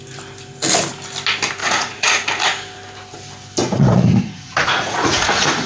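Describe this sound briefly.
Hands mixing raw chicken pieces with vinegar in a plastic bowl.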